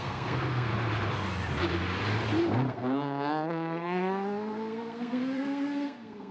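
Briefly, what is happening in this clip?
Ford Escort Mk2 rally car engine at full throttle.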